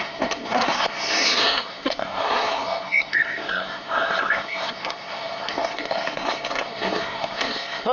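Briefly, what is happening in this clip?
Water splashing loudly in a swimming pool several times as people plunge or are pushed in.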